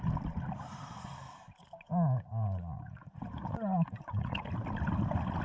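Scuba diver breathing through a regulator underwater: a hiss of inhaling about half a second in and again near the end, with low bubbling and gurgling of exhaled air between.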